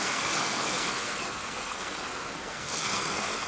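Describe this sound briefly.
Small waves of a calm sea washing and splashing against shoreline boulders.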